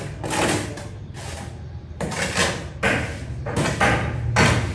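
Steel trowel scraping and scooping through a bed of damp sand-cement mortar in a series of short strokes, a little under a second apart.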